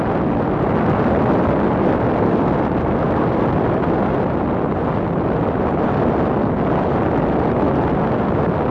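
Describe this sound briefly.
Steady rush of wind on the microphone of a moving motorcycle, with the motorcycle's engine running underneath.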